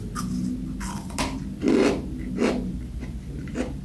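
Soft, irregular crunching as freeze-dried peach pieces are bitten and chewed, crisp at first and turning sticky as the fruit softens; the loudest crunch comes about two seconds in.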